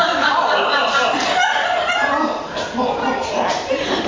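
A small audience laughing, several voices overlapping for a few seconds.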